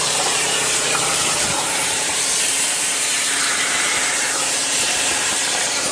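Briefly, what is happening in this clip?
CNC plasma torch cutting steel plate, a steady, loud hiss of the arc and its air jet, with a steady hum underneath.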